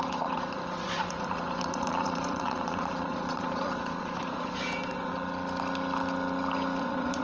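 Keurig K-Elite single-serve coffee maker brewing: its pump hums steadily while a thin stream of coffee pours into a ceramic mug.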